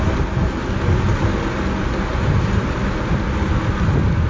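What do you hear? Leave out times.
Steady low rumbling background noise with no distinct sound events standing out.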